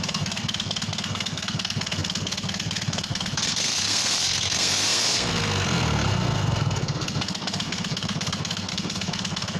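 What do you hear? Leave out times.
Zetor 6245 tractor's diesel engine running steadily with its manifold removed.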